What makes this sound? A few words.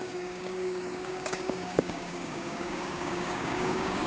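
car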